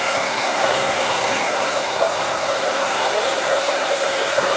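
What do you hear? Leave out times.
Handheld electric hair dryer running steadily.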